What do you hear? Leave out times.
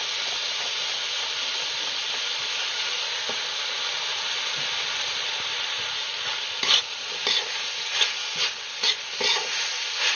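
Chopped vegetables with green peas sizzling in oil in a steel kadai, a steady hiss.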